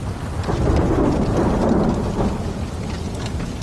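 Steady rain with a roll of thunder that swells about a second in and dies away by about two and a half seconds.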